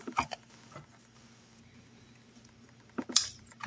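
Small cardboard box handled on a wooden tabletop: a few light knocks and rustles near the start, quiet for a couple of seconds, then more light knocks near the end as it is picked up.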